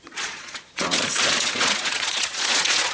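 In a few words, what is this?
packing material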